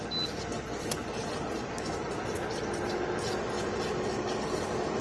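Kenwood induction hob running under a can of tuna: a steady whir with two short high beeps near the start, and a steady hum that comes in about halfway and grows slightly louder.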